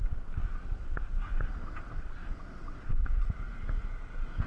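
Wind buffeting the microphone as a steady low rumble, with a few sharp clicks and a louder knock about two and a half seconds in.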